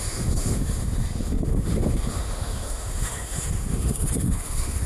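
Radio-controlled Vaterra Glamis buggies driving over a dirt lot: a high motor whine that rises and falls in pitch as they speed up and slow down, most plainly in the first second and again about three seconds in, over a steady low rumble.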